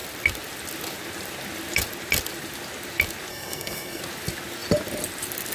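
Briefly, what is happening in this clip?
Bamboo sticks and split-bamboo strips clicking and knocking sharply as they are handled.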